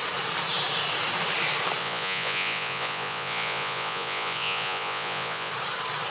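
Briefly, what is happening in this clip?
A steady, high-pitched drone from a chorus of insects.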